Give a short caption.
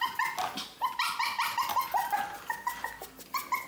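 Puppy whining.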